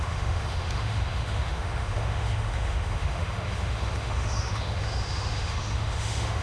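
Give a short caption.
Steady outdoor ambience: an even wash of noise over a low rumble, with a few short high chirps scattered through.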